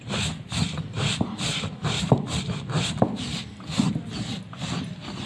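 Stone roller of an ammi (flat grinding stone) rubbed back and forth over dry-roasted spices, a rhythmic gritty scraping at about two to three strokes a second with occasional sharper clicks, as the masala is ground to a powder.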